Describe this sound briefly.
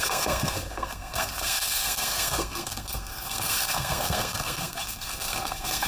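Unboxing handling noise: cardboard and polystyrene foam packing rubbing and scraping as the box is slid open and the foam inserts are pulled apart. A few sharp clicks stand out.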